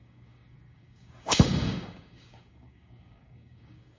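Driver striking a golf ball: one sharp crack about one and a half seconds in, with a short noisy tail that fades within about half a second.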